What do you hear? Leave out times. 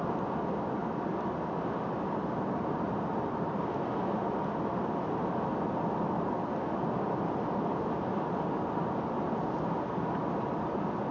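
Steady road and engine noise of a car cruising at a constant speed, heard from inside the cabin, with a thin steady tone running through it.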